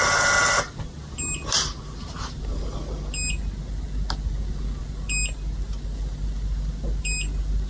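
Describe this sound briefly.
Krullo automatic hair curler.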